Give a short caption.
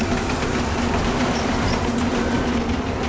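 Ride-on miniature railway train running along its track, heard from on board: a steady hum with the wheels clicking over the rail joints.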